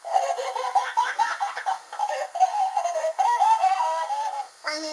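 High-pitched laughter, giggling on and on for about four and a half seconds, then a short, steadier held voice near the end.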